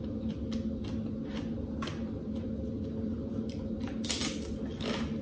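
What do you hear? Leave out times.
Crunchy toasted sesame rice cracker (bánh tráng mè) being bitten and chewed close to the mic: a long run of crackly crunches.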